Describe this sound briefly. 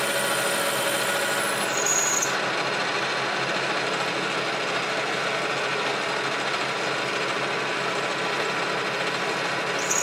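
Metal lathe spinning up.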